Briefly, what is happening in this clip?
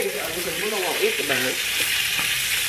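Bacon-wrapped asparagus sizzling steadily in a hot pan as the pieces are turned with metal tongs.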